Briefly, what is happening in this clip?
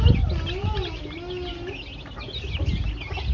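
Young chicks peeping continually as they feed.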